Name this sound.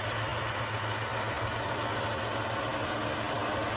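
tractor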